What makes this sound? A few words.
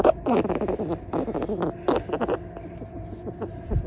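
rat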